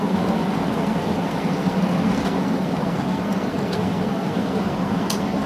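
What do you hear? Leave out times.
Cabin noise inside a KiHa 185-series diesel railcar on the move.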